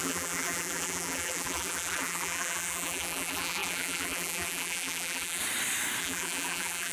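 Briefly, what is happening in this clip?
Twin-turbine Mil Mi-8-family transport helicopter running on the ground with its main rotor turning, as it starts up for flight. The turbines and rotor make a loud, steady hiss and whine that does not change.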